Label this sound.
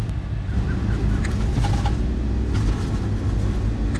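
van interior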